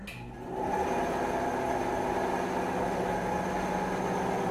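Benchtop bandsaw switched on with a click, its motor spinning up within about a second and then running steadily with a constant hum and whine.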